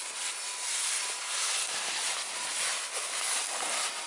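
Continuous rustling with scattered light crackles, a few sharper ones about three and a half seconds in.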